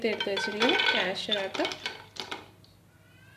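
Cashew nuts and raisins tipped from a small steel bowl clattering into a nonstick frying pan, loudest about half a second in, then settling.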